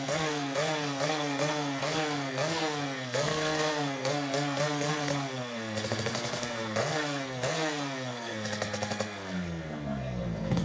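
Yamaha F1ZR's two-stroke single-cylinder engine revved through a Creampie aftermarket racing exhaust, in quick throttle blips about twice a second with a longer rev about three seconds in. Near the end the revs fall away and it settles to idle.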